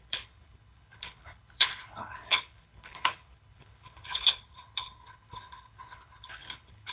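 Irregular metallic clicks and knocks from a Barrett M82A1 rifle's steel parts being handled, as a spring-loaded C-ring on the upper receiver is pulled back against its two springs and worked into place.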